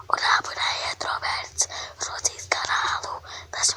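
A child whispering close to the microphone in quick, breathy syllables, with small mouth clicks between them.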